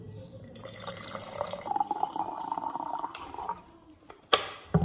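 Water poured from a metal kettle into a glass jar, filling it. The pouring stops about four seconds in, followed by two short knocks.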